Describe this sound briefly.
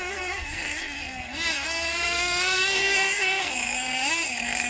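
Small engine of a radio-controlled off-road car buzzing as it drives, its pitch rising and falling with each burst of throttle and braking.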